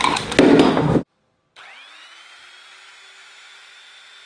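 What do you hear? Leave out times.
A brief loud clatter.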